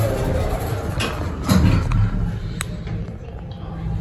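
Otis Series 2 elevator car travelling down: a low steady hum in the cab with a few light clicks and a thump about two seconds in.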